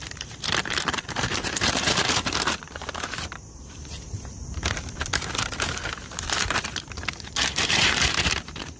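Plastic flameless ration heater bag crinkling and rustling as it is handled, in several bursts, loudest about one and a half seconds in and near the end.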